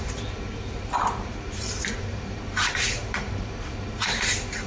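A kitchen knife slicing through a raw potato and meeting a wooden cutting board: a handful of short, faint cutting sounds about a second apart.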